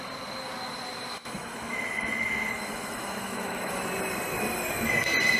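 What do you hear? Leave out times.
Westbahn Stadler KISS double-deck electric train rolling slowly through the station, its wheels and brakes squealing in several high, steady tones over a rumble.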